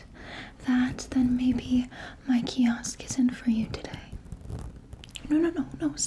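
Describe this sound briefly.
A woman's voice speaking softly in a close, half-whispered voice, in short broken phrases.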